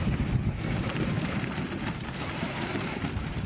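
Wind buffeting the microphone over the low rumble of a Feber battery-powered ride-on toy jeep rolling along a gravel track.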